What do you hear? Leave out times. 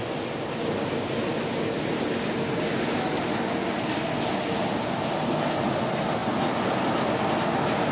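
Steady rush of running water, an even hiss with no pauses.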